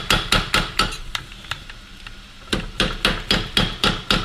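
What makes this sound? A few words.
power hammer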